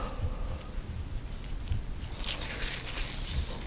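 Metal massage scraper stroked over oiled skin on a back: soft scraping, with a short hiss about two and a half seconds in, over faint low thumps.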